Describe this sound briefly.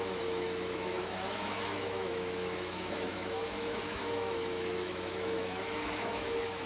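Upright vacuum cleaner running steadily while it is pushed over carpet: a constant motor whine with a rushing of air.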